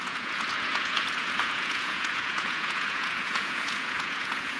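Large audience applauding; the clapping builds at the start, holds steady, and begins to die down near the end.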